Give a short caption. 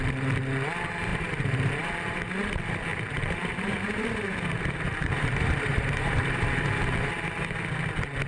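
Small two-stroke engine of a radio-controlled off-road buggy, heard from on board, revving up and down as it drives.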